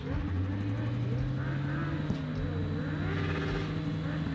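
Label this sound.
motorcycle engine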